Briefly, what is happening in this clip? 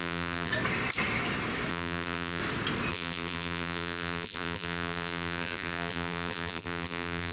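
Scattered single sharp clicks and taps over a steady background hiss.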